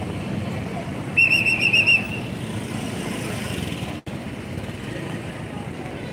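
A whistle blown in a quick run of about seven short, shrill blasts, about a second in, over a steady background rumble of people and vehicles.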